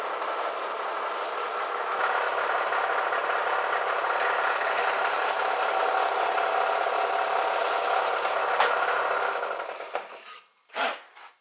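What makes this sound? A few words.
drill press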